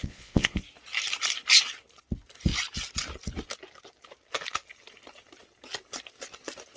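Hand wire whisk beating mashed sweet potato pie filling in a metal mixing bowl: quick, irregular scraping and clicking of the wires against the bowl.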